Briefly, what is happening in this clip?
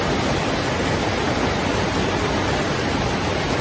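Heavy rain falling steadily, an even hiss.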